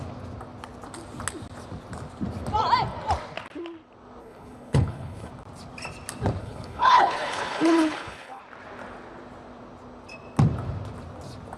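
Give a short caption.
Table tennis rallies: the ball clicking off rackets and the table in quick runs of hits, with a few louder thumps.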